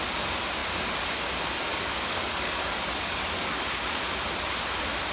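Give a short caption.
Small garden waterfall splashing into a pool, mixed with falling rain: a steady, even rush of water that does not change.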